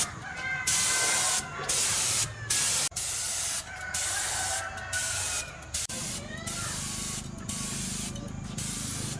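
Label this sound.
spray gun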